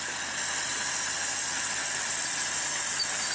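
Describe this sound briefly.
Crawler bulldozer running steadily under load as it drags a houseboat across the ground, with a steady high-pitched squeal over the engine.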